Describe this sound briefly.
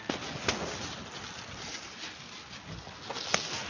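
Scissors snipping okra pods off the plant: about five sharp snips spread over the stretch.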